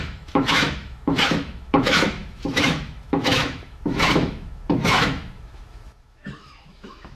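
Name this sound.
hand plane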